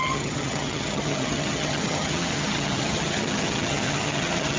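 Steady rumble of the vintage 1909 electric rack locomotive no. 53 standing with its equipment running, slowly growing louder. A brief high chirp comes just after the start.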